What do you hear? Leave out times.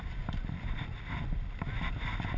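Rushing, choppy river water around an inflatable raft, with paddles splashing into the water in uneven surges.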